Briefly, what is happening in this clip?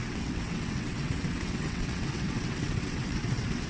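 Multi-unit sheetfed offset printing press running, a steady loud mechanical din.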